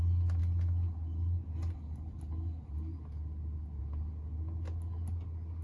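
A farm machine's engine idling: a steady low hum, slightly louder in the first second or so, with a few faint clicks over it.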